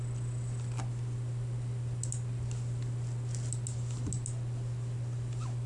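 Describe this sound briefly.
Computer mouse clicks, each a quick press-and-release pair, five pairs spread unevenly through the stretch, over a steady low electrical hum.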